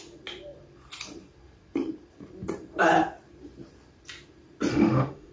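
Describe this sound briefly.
A man chewing a bite of raw, unripe sapodilla, with a string of short, sharp mouth noises.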